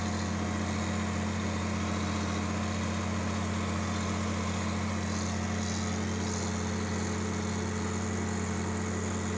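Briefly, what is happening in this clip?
John Deere 4620's six-cylinder diesel engine running steadily under load while pulling a soil finisher, heard close from the driver's seat.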